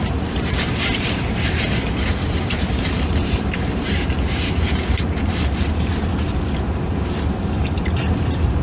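A man chewing and biting into a sub sandwich close to the microphone, with scattered small crackles and clicks from handling the food and one sharper click about halfway through, over a steady low hum.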